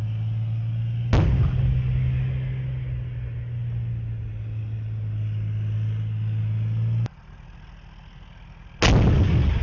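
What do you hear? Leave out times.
Leopard 2 tank driving, its engine a steady low drone.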